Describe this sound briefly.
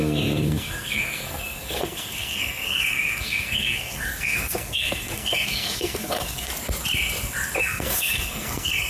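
Dogs eating from a plastic tub.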